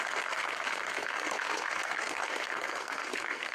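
Audience applauding: dense clapping from many hands that begins to thin out near the end.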